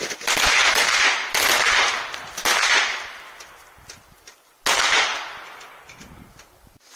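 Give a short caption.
Firecrackers exploding in snow.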